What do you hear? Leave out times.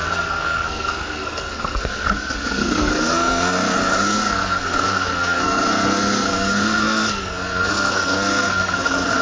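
Two-stroke dirt bike engine running under load on a trail, its pitch rising and falling again and again with the throttle.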